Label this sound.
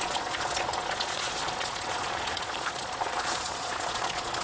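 frying egg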